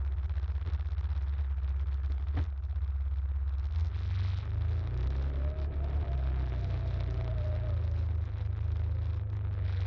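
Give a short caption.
Arctic Cat ATV engine running while riding, a loud steady low drone with a fainter whine that rises and falls with the throttle.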